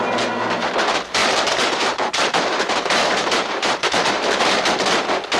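Massed musket fire in a battle scene on an old film soundtrack: many shots cracking in quick, irregular, overlapping succession.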